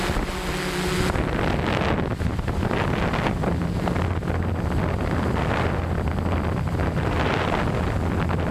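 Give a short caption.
A 450-size quadcopter's brushless motors and propellers running in flight, heard from the camera it carries, with wind buffeting the microphone. The hum shifts in pitch and strength as the throttle changes.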